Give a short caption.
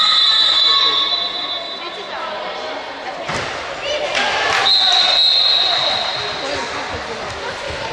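A handball bouncing on a sports-hall floor amid players' shouts, with a few short, high, steady whistle blasts, all echoing in a large hall.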